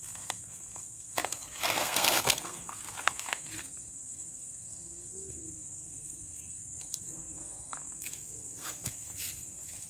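Steady high-pitched drone of insects, with a short burst of rustling and cracking about one and a half seconds in and scattered light clicks of handling.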